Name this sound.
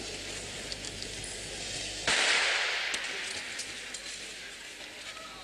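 starting pistol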